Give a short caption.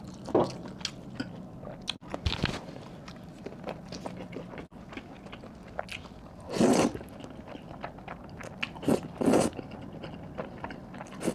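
Close-miked mouth sounds of eating a grilled sausage: biting and wet chewing, with many small mouth clicks.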